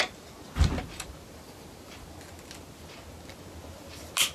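Metal handling clicks from a side-by-side coach shotgun being put back together: a light click and a dull knock in the first second, then one sharp metallic snap near the end, the loudest sound, as a part snaps into place.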